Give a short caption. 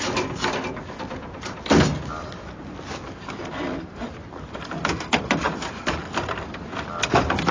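Sheet-metal front panel and control console of a gas dryer being pried and pulled loose by hand, with scattered knocks, clunks and rattles as the retaining clips give way.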